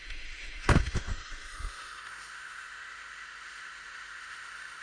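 Handling noise from a small camera being moved and set down on a wooden railing: rustling and a knock about a second in. After that a steady, even hiss.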